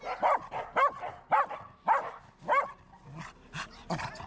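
Black cocker spaniel puppy barking over and over, about two high-pitched barks a second.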